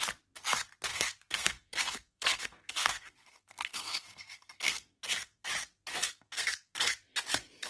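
Folded 280-grit wet-and-dry abrasive paper rubbed in quick repeated strokes along the steel teeth of an English pricking iron, polishing them: a rhythmic scraping of about two to three strokes a second.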